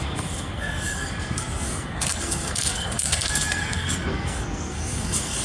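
Outdoor ambience: faint bird whistles over a steady low rumble, with a brief cluster of sharp clicks and chirps between about one and a half and three seconds in.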